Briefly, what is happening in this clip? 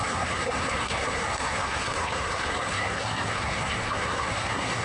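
Shallow stream running over a stony bed, a steady rushing babble of water, with scattered small clicks over it.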